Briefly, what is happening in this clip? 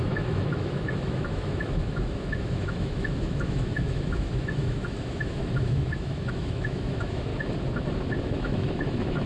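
Automatic tunnel car wash equipment heard from inside the car.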